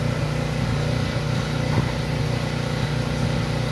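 Car engine idling steadily, heard from inside the cabin, with a single short knock about two seconds in.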